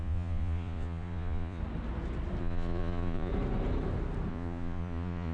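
City street traffic: a steady wash of passing cars and buses, swelling a little around the middle.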